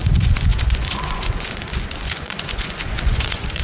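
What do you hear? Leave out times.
Wood fire crackling and popping steadily.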